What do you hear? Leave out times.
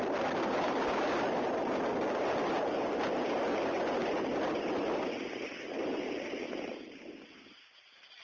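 Loud rushing noise of skiing downhill with the camera: wind buffeting the microphone and skis sliding over the snow.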